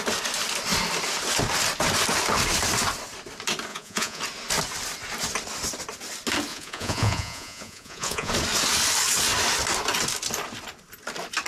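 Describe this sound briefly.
Cardboard box and packing being handled as a large RC buggy is taken out.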